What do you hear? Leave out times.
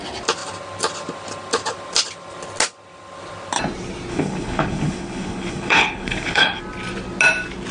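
Chef's knife chopping tomato and bell pepper on a wooden cutting board: irregular sharp knocks of the blade hitting the board.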